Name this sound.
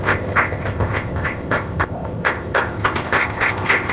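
clapping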